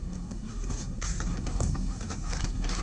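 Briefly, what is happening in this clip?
Small paperboard box being opened and handled by hand: scattered light clicks, scrapes and rustles of the cardboard flaps.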